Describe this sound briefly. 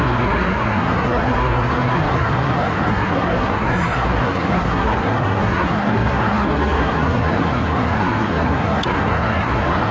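Steady street traffic: cars and city buses running and passing, with a low engine hum under a constant traffic roar.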